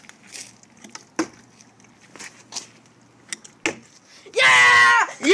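Two short sharp knocks of a flipped plastic water bottle landing, then, from about two thirds of the way in, a boy's two long, loud, high-pitched excited yells.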